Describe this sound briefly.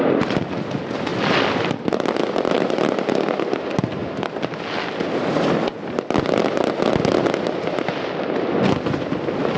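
Aerial fireworks display: a dense, continuous barrage of pops and crackles from rising comets and bursting shells.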